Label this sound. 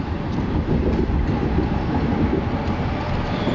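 tram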